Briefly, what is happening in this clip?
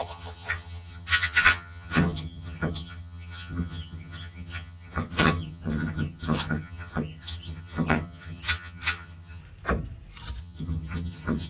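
Scattered light metal clicks and knocks as a truck's rear brake caliper assembly is fitted and its bolts started by hand.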